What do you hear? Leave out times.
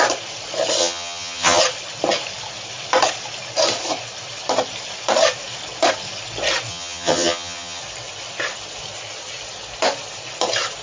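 Shrimp and garlic frying in oil in a pan, with a steady sizzle, while a metal spatula scrapes and knocks against the pan in irregular strokes as the shrimp are stirred.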